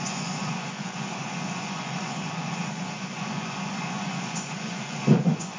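Steady rushing background noise with a low hum underneath, from a running household appliance picked up by a call microphone; a caller thinks it might be a clothes dryer. A short voice sound comes about five seconds in.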